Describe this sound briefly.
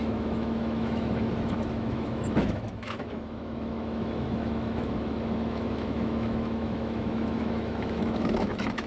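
Hyundai excavator's diesel engine and hydraulics running steadily with a constant hum, heard from inside the operator's cab as the machine travels with a heavy concrete block slung from its bucket.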